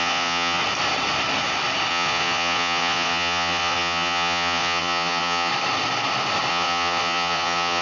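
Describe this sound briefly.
IKAWA Home hot-air coffee roaster running mid-roast: its fan blows steadily through the roast chamber, keeping the beans swirling, with a high whine on top.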